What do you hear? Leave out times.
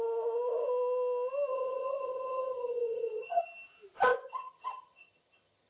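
Greyhound rooing.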